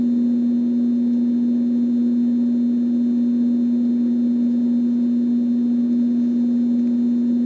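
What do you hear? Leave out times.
A steady electrical hum: one low, constant tone with fainter overtones above it, unchanging throughout.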